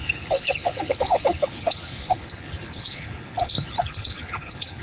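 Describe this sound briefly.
Birds chirping.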